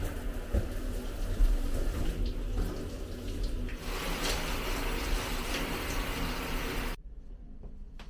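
Hand-held shower head spraying water, a steady rush that grows louder and brighter about four seconds in, then stops suddenly about seven seconds in.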